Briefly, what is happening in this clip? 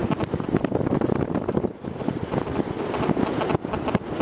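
Wind rushing and buffeting over the camera's microphone in soaring flight, a steady rush full of crackling.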